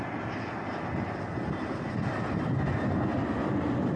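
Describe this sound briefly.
Jet airliner on landing approach passing low overhead, its engines a steady rushing drone that grows louder as it comes nearer.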